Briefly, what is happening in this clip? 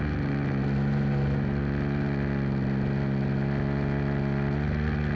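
Two-stroke gas engine of a 1/5-scale Redcat Rampage MT RC monster truck, heard close up from the onboard camera.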